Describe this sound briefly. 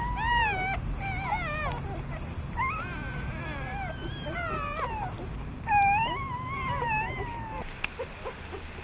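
Newborn Bernese Mountain Dog puppies whimpering and squealing.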